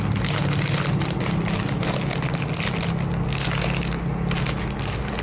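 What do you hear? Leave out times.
Clear plastic bread bag crinkling as it is handled, opened and a slice pulled out, over a steady low hum.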